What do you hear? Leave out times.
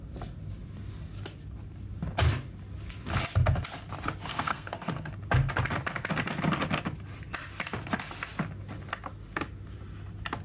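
Crinkling and crackling of a plastic blister pack on a cardboard backing card as it is handled and flexed, with many quick taps and clicks.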